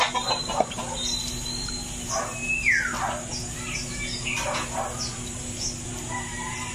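Chickens clucking and calling, with one falling call about two and a half seconds in, over a steady low hum.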